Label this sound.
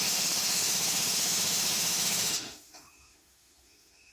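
impact wrench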